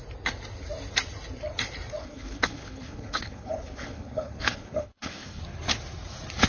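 Steady rhythm of sharp chopping strikes, about three every two seconds, with a brief dropout to silence about four and a half seconds in.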